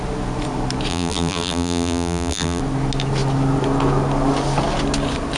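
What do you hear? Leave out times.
Steady low drone of a distant helicopter, its pitch drifting slightly, with scattered sharp clicks close to the microphone.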